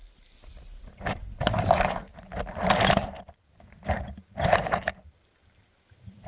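Muffled underwater rushing and knocking picked up through a GoPro's waterproof housing as it settles onto a pebble seabed, coming in several uneven surges. The sound cuts off suddenly near the end.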